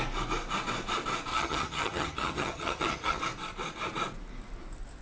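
Jeweller's saw cutting through 99.9% pure silver wire on a wooden bench pin: quick, even back-and-forth strokes that stop about four seconds in.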